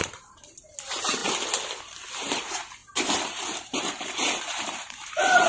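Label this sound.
leaves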